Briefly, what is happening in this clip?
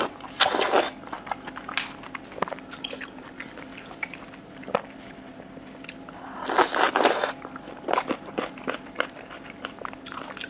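Close-miked eating of cooked oysters pulled off bamboo skewers.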